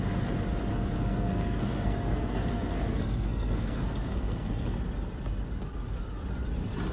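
Heavy sawmill machinery running loudly and steadily with a deep rumble. A thin steady whine stops about two and a half seconds in.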